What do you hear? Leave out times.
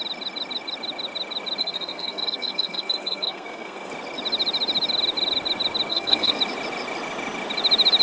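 Insects singing: a steady high continuous trill runs throughout.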